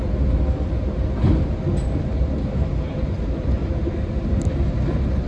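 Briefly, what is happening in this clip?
Las Vegas Monorail train (Bombardier M-VI) running at speed along its concrete guideway, heard from inside the car: a steady low rumble from its rubber tyres with a faint steady whine over it.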